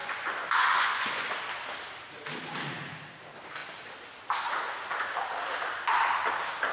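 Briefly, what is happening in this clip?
Table tennis ball clicking back and forth between rubber-faced paddles and the table during a rally, a quick run of sharp ticks with a few louder hits.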